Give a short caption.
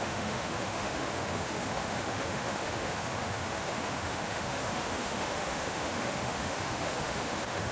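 Waterfall and cascading water: a steady, even rush of falling water with no breaks or changes.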